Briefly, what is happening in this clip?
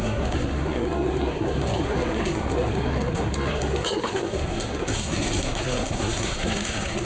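Running noise heard from inside a moving vehicle.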